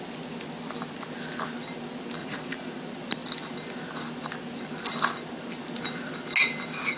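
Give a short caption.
Puppy chewing and crunching dry kibble from a bowl: a string of small irregular crunches and clicks.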